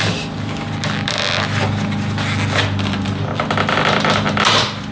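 Scraping and rustling of a strip of steamed wood being handled, with a sharp knock about four seconds in, over a steady low hum.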